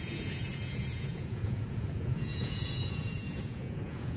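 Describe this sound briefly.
CSX intermodal train's double-stack well cars rolling past with a steady low rumble, while metal wheels squeal high-pitched against the rails.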